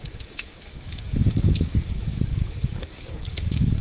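Close-up chewing of roasted cashew nuts and boiled cassava: irregular crunchy clicks over low thumping sounds close to the microphone.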